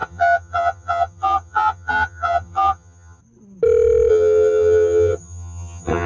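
About ten telephone keypad touch-tones in quick succession, like a number being dialed, then a steady telephone tone lasting about a second and a half. Near the end a cat meows with a rising pitch.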